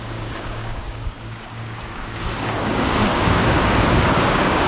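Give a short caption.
Small waves washing onto a rocky shore, with wind buffeting the microphone.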